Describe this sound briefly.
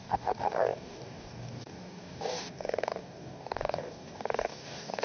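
Northern leopard frogs giving courtship calls.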